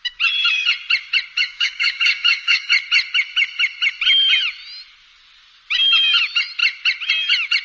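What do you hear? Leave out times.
Hawk calls.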